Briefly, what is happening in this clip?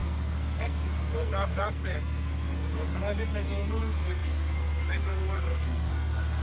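An engine running steadily with a deep, even drone, under the chatter of many voices.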